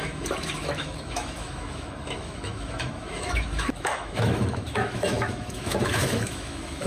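Water sloshing and splashing in a pot as a hand swirls and rinses it, then raw meat pieces tipped wetly into the water. A low hum joins about four seconds in.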